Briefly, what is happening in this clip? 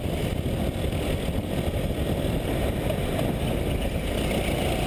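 Go-kart engine running at racing speed, heard from an onboard camera on the kart: a loud, steady engine and road noise with no let-up.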